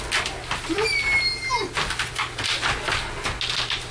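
Wire dog crate rattling and clinking in quick irregular clicks as a Great Dane shifts about inside and works at the door. A short whine from the dog comes about a second in.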